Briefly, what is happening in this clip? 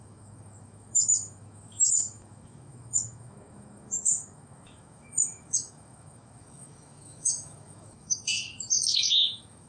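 Black-capped chickadee calling.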